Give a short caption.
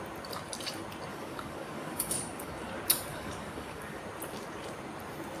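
Wet mouth sounds of someone sucking and chewing juicy orange flesh off the peel: scattered squelches and lip smacks.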